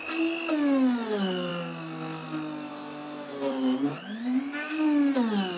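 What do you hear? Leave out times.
Electric drill motor in a homemade wooden lever drill press, boring into wood: its pitch repeatedly sinks as it slows under the load and climbs back as it speeds up again.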